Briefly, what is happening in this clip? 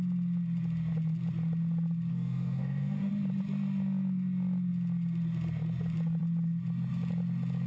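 Kawasaki sport motorcycle engine heard from a camera on the bike, running at moderate revs on a circuit.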